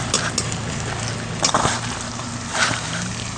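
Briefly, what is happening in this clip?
Hands mixing cauliflower florets with yogurt and spices in a steel bowl: irregular wet squelches and light clicks against the bowl, over a steady sizzle of frying.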